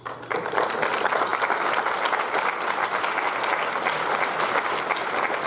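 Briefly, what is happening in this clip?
Audience applauding.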